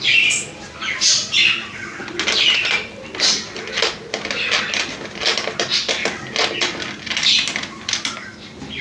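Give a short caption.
Birds chirping again and again, mixed with many light metallic clicks and taps from a Peltier cooler's aluminium heat-sink bracket and screws being handled and pressed into place.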